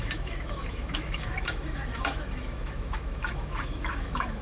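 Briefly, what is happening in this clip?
Almond milk pouring from a carton into a glass of ice cubes, with scattered sharp clicks and crackles from the ice as the liquid fills the glass.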